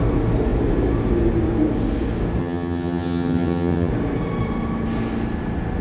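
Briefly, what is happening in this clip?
R46 subway car standing at the platform with its doors open, its onboard equipment running with a steady hum and a few held low tones.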